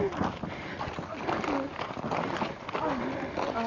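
Several people talking at a distance, with footsteps on a gravel track.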